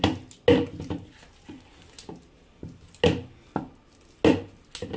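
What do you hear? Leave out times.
A hand mixing a wet, spiced flour-and-egg marinade paste in a stainless steel bowl: irregular squelches and slaps of the paste, with sharper knocks against the steel.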